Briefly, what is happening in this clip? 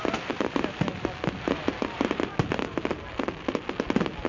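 Fireworks display: a dense, unbroken barrage of bangs and crackling from many shells bursting at once.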